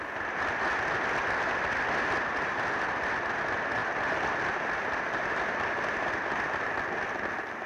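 Audience applauding steadily, beginning to die away near the end.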